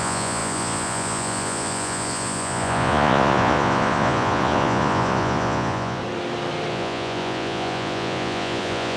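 Insects trilling: a steady, high, even tone that stops about two and a half seconds in. It gives way to a louder rush of noise for a few seconds, then a quieter low, steady hum.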